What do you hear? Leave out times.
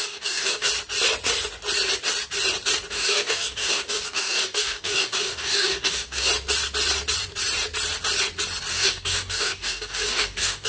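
Sandpaper wrapped around a round container rubbed quickly back and forth inside the cut rim of a glass bottle.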